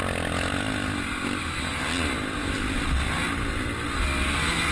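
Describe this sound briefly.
Dirt bike engine running while ridden along a rough dirt trail, its pitch rising and falling with the throttle, under heavy wind buffeting on the bike-mounted microphone, with a few sharp knocks from bumps.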